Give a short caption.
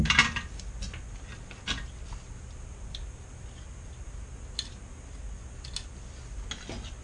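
Intermittent clicks and clinks of small metal hand tools and a circuit board being handled and set down on a workbench.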